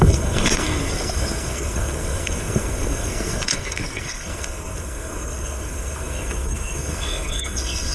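Baitcasting rod and reel being cast from a boat: a few clicks and knocks as the cast goes out, then one sharp click about three and a half seconds in. Near the end a bird gives a quick run of chirps over a faint low rumble.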